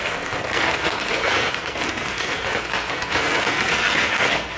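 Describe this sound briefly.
Plastic wrapping on a pack of bubble mailers crinkling and rustling as it is handled.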